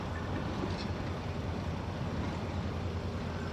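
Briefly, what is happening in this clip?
Steady low engine rumble.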